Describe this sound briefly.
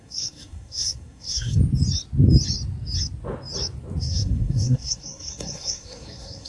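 Nestling songbirds begging.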